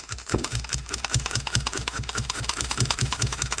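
Clover multi-needle felting tool jabbing rapidly up and down through a wool knitted swatch into a felting mat, a rapid, steady clicking. The jabs felt the fibres along the centre stitch column as reinforcement for a steek before it is cut.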